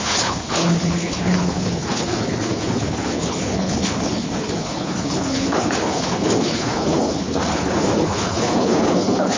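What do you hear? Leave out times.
Indistinct voices of people talking as they walk.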